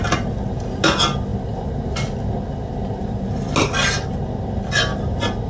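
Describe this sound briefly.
A metal ladle clinking and scraping against a small stainless-steel saucepan while scooping fried boondi out of hot oil: a dozen or so separate clinks, spaced irregularly.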